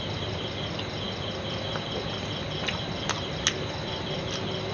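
Someone chewing a bite of steamed momo dumpling, with a few sharp mouth clicks near the middle. Behind it, steady high insect chirping pulses evenly.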